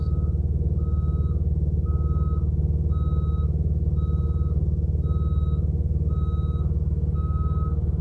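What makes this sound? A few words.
backup alarm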